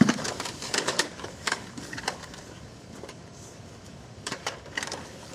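Irregular clicks, taps and rustles of handling gear and moving about, bunched near the start and again in the last second and a half, with a quieter stretch between.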